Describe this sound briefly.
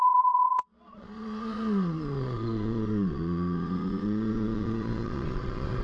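Sport motorcycle engine running as heard from the rider's position, its revs rising and falling a few times.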